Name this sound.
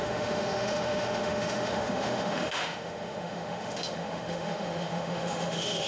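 lathe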